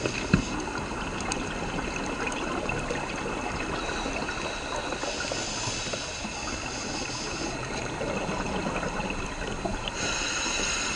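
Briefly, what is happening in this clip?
Muffled rush of water heard underwater on a scuba dive.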